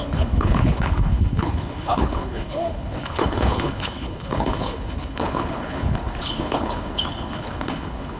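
A tennis ball bouncing on the hard court and struck by rackets in a rally: a series of sharp knocks, the loudest about three and a half seconds in, with footsteps on the court.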